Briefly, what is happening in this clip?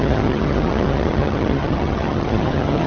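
Gulf of Mexico surf breaking and washing up the sand in a steady wash, with wind rumbling on the microphone.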